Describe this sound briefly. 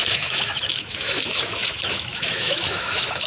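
River water flowing steadily, with scattered small clicks and rustles as fingers pick and brush insects off bare skin.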